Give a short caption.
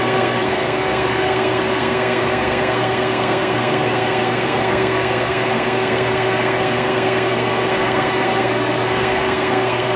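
Robinair A/C recovery and recharge machine running one of its automatic cycles, its pump giving a steady hum with a constant tone.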